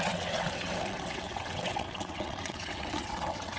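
Hot water pouring from a metal pot through a plastic colander into a bucket, draining freshly boiled pasta. The stream eases off toward the end as the noodles slide out into the colander.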